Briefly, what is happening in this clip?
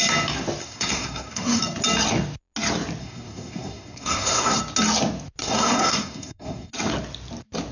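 A perforated steel skimmer ladle scraping and clinking against an aluminium pot as it stirs a watery chicken gravy, in repeated uneven strokes. The sound drops out to dead silence several times, briefly each time.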